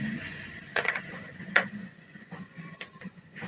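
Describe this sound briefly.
A screwdriver working the screws of a car carburetor, with sharp metal clicks and small clinks of screws and parts against the carburetor body in a plastic basin.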